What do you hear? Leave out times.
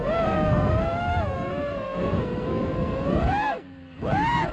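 FPV quadcopter motors whining, the pitch rising and falling with the throttle.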